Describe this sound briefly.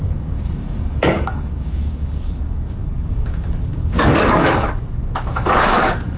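Kitchen sounds of dishing up a meal: a light knock.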